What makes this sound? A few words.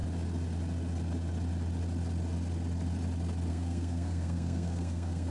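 combine harvester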